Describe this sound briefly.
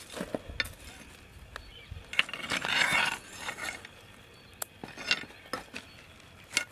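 Lumps of charcoal and embers clinking and scraping as a machete blade pushes them over a banana-leaf parcel in a fire pit. Scattered sharp clicks throughout.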